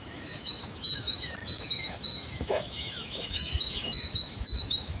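A bird chirping faintly in a run of short, high notes at nearly one pitch, with a few faint clicks in between.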